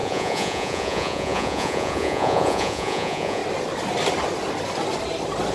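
Steady rumbling din of a bowling alley: balls rolling along the lanes and through the ball return, with a few faint knocks.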